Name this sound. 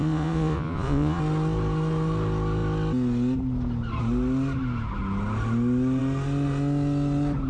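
car engine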